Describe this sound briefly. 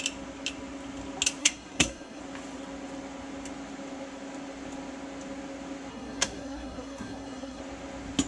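Hand ratchet and socket turning the bolts of a Jeep front differential skid plate.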